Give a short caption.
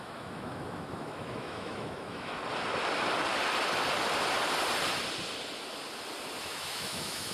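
Small waves breaking and washing up a sandy beach.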